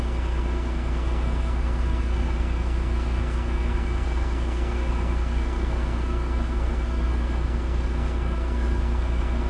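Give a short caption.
An engine running steadily at a constant speed: a deep, even drone that does not change.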